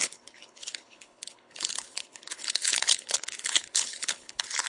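Trading card pack wrappers crinkling and tearing as packs are handled and opened, in irregular rustling bursts that get busier from about two seconds in.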